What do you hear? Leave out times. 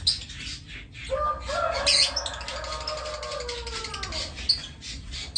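A flock of lovebirds chattering.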